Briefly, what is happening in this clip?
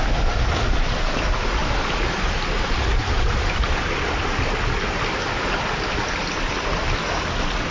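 Steady rush of running water, like a small bush creek.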